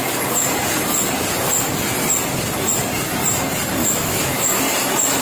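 Heidelberg offset printing press running steadily, with a light high tick repeating a little under twice a second as the press cycles.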